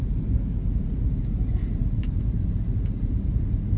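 Steady low rumble of airliner cabin noise from the engines and airflow, with a few faint clicks over it.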